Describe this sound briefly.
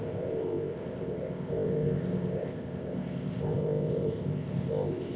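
Several autograss racing cars' engines revving hard together on a dirt track, each engine note rising and falling as the drivers change gear and lift for the corners.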